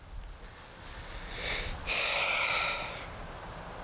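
A man's long sigh, one breath that swells about two seconds in and fades away over the next second.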